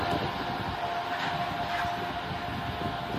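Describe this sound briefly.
Commuter train running along the tracks, with a steady high whine over a low rumble.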